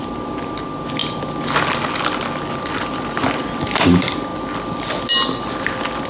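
Sparse clicks and knocks of eating a seafood boil by hand: crab and crawfish shells being cracked and handled, with one sharper, briefly ringing clink near the end.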